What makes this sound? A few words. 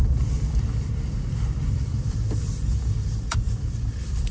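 car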